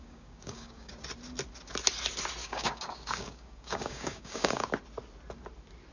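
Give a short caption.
Paper pages of a printed workbook being turned by hand, rustling and crackling.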